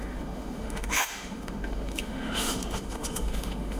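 Crackling and snapping of a raw marinated shrimp's shell being peeled by hand, with a sharp crack about a second in, then biting and chewing on the shrimp.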